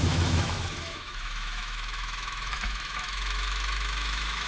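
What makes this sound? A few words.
go-kart engine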